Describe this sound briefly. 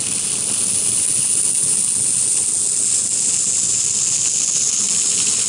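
Hot-wire foam cutter melting its way through Styrofoam.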